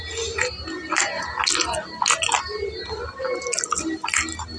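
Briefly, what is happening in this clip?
A man chewing fried pakoras, with irregular crisp crunches, a few of them louder than the rest.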